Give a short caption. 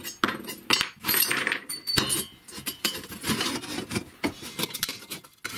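Square steel tubing handled on a wooden workbench: irregular clinks and knocks as pieces are set down, with stretches of scraping as they slide across the bench.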